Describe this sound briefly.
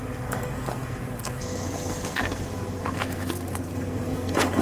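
Wooden bushel baskets knocking and scraping as they are stacked.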